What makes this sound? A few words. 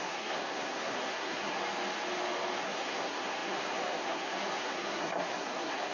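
machine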